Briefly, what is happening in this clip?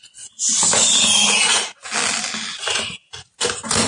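Cardboard box flaps opened and a plastic-bagged vegetable chopper slid out.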